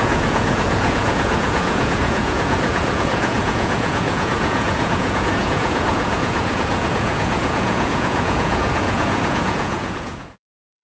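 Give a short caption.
Steady road-traffic noise of a busy city street.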